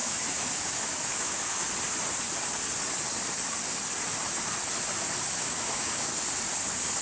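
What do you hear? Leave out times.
Steady, unbroken high-pitched hiss over an even rushing background noise, with no distinct events.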